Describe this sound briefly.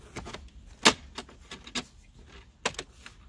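Plastic dashboard trim and its retaining clips clicking and snapping as an orange plastic pry tool levers the BMW F30's dash trim loose, with tool and hands tapping on the trim. A scattered series of sharp clicks.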